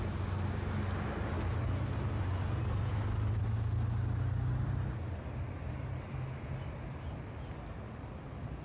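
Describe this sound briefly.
Road traffic: a steady wash of passing cars.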